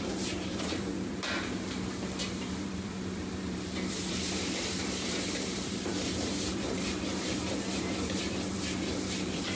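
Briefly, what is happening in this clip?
Stir-frying vegetables in a wok on a restaurant wok range: food sizzling in the hot wok, swelling several times, over a steady roar. A few sharp clanks of the metal ladle against the wok.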